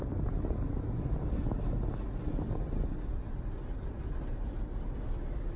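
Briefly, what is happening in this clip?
Corvette V8 engine and road noise heard from inside the cabin while cruising at highway speed.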